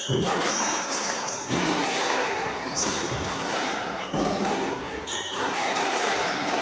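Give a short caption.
Squash rally.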